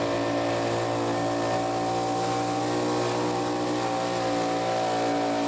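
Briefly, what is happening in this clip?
Modified gas pulling truck's engine at full throttle dragging a weight-transfer sled.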